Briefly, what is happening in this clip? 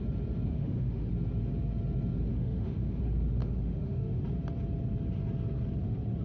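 Jet airliner cabin noise in flight: a steady, deep rush of engine and airflow noise heard inside the cabin.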